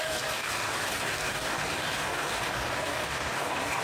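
Water pouring in a steady stream from the long spout of a metal water can into a cooking pot that already holds water, trickling and splashing.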